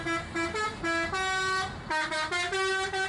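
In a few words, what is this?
bus horn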